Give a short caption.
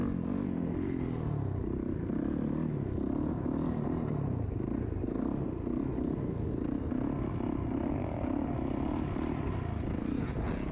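Yamaha YZ450F dirt bike's single-cylinder four-stroke engine being ridden hard, revving up and down over and over as the throttle is opened and closed.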